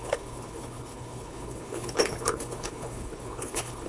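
Zippered hard-shell headphone case being handled in the hand: scattered sharp clicks and light rattles, the loudest about two seconds in, over a steady low hum.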